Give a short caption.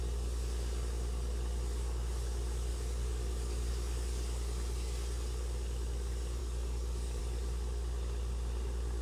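Truck-mounted borewell drilling rig running steadily with a low engine hum, with two brief hissing bursts.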